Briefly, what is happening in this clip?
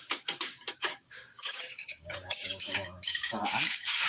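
Hand-wrench work on a bare engine block: sharp metal clicks.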